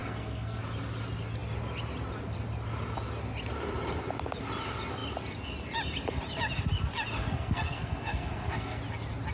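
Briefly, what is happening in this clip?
Birds calling around a lake, many short chirps and calls scattered throughout over a low steady hum.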